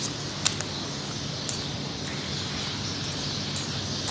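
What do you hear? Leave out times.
Steady low machine hum, with a few light clicks scattered through it.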